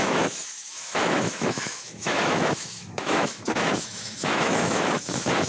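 About seven loud, short bursts of compressed gas hissing from a hose, let out from a gas cylinder in a refrigeration repair.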